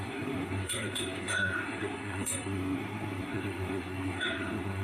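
Small glass prep bowls clinking against each other and the glass mixing bowl as they are handled: about five sharp clinks, two of them ringing briefly.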